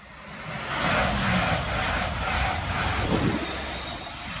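A GB Railfreight Class 66 diesel locomotive running light passes close by at speed, its two-stroke diesel engine rumbling and its wheels clattering over the rails, while an LNER Azuma passes on a farther line. The noise swells about a second in and stays loud.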